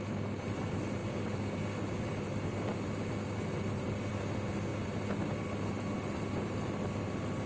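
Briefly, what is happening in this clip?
New Holland 3630 Super Plus tractor's diesel engine running at a steady speed as the tractor drives along the road.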